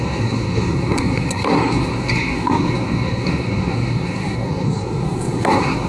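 Tennis ball being hit and bouncing on a hard court during a rally: a loud, sharp racket strike about two seconds in, a softer knock about a second later, and another loud racket strike near the end.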